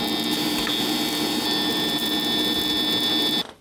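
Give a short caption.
Kimchi pancake batter sizzling in oil in a frying pan, with a steady hum and a high tone under it and a few light clicks of a spatula against the pan.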